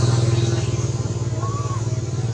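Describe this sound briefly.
A motor vehicle's engine running steadily, its hum slowly fading.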